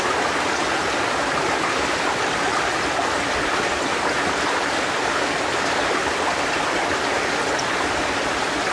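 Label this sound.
stream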